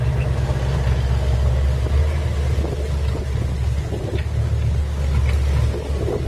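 Steady low rumble on board a boat coming in to a dock: engine drone with wind buffeting the microphone, easing off about five and a half seconds in.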